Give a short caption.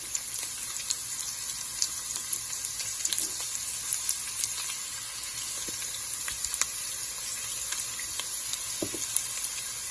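Ground meat, onion and garlic sizzling as they sauté in an aluminium pot, with light scraping and clicks from a wooden spatula stirring them.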